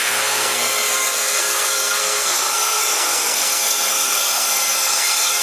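Festool plunge-cut track saw on its guide rail cutting through a wooden stair stringer, the blade running steadily under load.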